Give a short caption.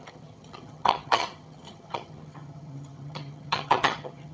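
A few light knocks and taps in a workshop.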